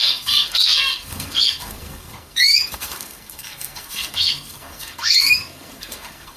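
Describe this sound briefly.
Small cage birds, canaries and finches, in wire cages.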